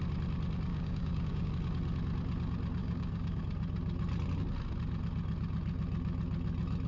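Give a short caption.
The twin-turbo big-block V8 of a 1967 Chrysler Newport, with fuel injection, cold-starting at its exhaust tip.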